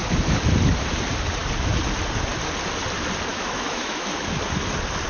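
Steady rush of a small stream pouring over a rocky riffle, with wind buffeting the microphone in irregular low rumbles.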